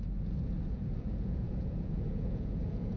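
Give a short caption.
Cabin noise of an Airbus A320-211 at touchdown and landing rollout.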